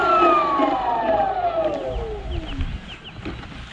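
FLY WING Bell 206 scale RC helicopter's electric motor and rotors spinning down after landing: a whine that falls steadily in pitch and fades out about three seconds in.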